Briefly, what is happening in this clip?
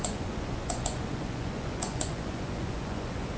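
Computer mouse clicking: about six short pairs of clicks at irregular intervals, over a steady faint hiss.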